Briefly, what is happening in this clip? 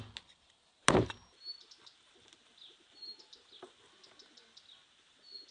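A large knife chopping through a rack of lamb on a wooden board.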